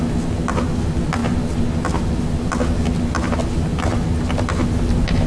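Footsteps of leather dress shoes on a hard office floor, a steady walking pace of about three steps every two seconds, over a low steady room hum.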